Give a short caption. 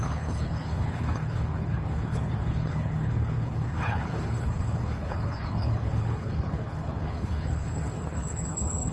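Street traffic: a steady rumble of car engines and tyres on the road.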